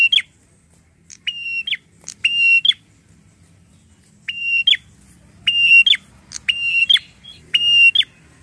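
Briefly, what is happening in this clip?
Ashy tailorbird singing.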